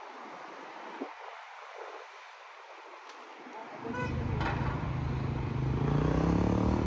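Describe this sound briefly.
Busy city street with passers-by talking and road traffic.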